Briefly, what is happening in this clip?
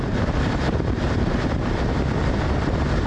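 BMW GS motorcycle riding at a steady road speed: steady wind noise over the bike-mounted camera's microphone, with the engine's low drone beneath it.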